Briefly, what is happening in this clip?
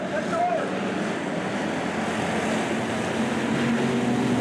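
A field of dirt-track hobby stock race cars running at racing speed: a loud, continuous engine sound whose pitch rises and falls as the cars pass and lift off and accelerate through the turns.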